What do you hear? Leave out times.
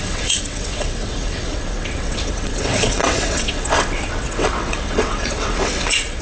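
Close-miked wet eating sounds of a person chewing rice and mutton curry eaten by hand: irregular lip smacks, moist clicks and chewing noises, with the soft squish of fingers mixing rice.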